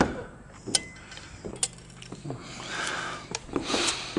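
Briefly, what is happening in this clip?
Scattered clicks and knocks from a hand-held caulking gun being worked and handled as construction adhesive is run along wooden floor joists, with a few short stretches of soft hiss.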